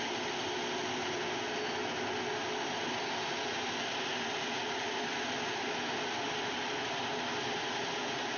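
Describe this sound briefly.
Boeing 737-500's CFM56-3 turbofan engines running steadily after start, a constant high whine over a steady rush of jet noise with no spool-up or change in pitch.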